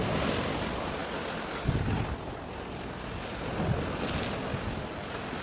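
Wind buffeting the microphone in low gusts, a few seconds apart, over a steady wash of sea waves.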